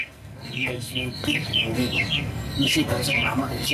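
Chickens clucking: a run of short, falling calls repeated several times a second.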